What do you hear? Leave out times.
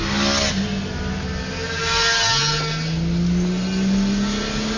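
Ford Falcon XR6 Turbo's turbocharged 4.0-litre inline-six, built to about 400 kW at the wheels, accelerating hard on boost through the gears, heard from inside the cabin. The engine note rises in pitch on each pull and drops back at the gear changes, with a rising turbo whistle and sharp hisses between pulls.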